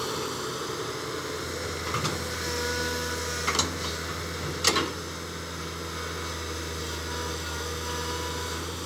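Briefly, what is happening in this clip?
Hydraulic excavator's diesel engine running steadily.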